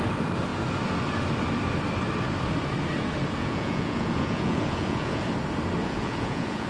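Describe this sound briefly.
Motor vehicle running steadily: an even engine and road noise with a low hum and a few faint clicks.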